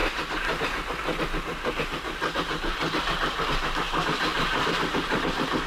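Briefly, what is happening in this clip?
Steam exhaust beats of an 'H' class 0-4-4T tank locomotive working hard up a steep 1 in 53 gradient, picking up again after a signal check.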